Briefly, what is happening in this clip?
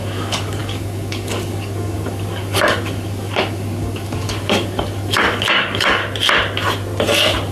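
Kitchen knife chopping vegetables on a wooden cutting board: irregular sharp knocks of the blade on the board, some in quick runs, over a low steady hum.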